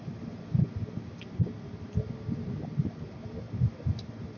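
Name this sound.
thumps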